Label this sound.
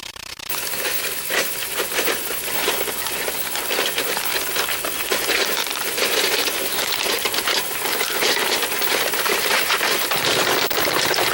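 crackling noise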